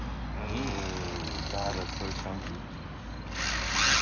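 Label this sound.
RC crawler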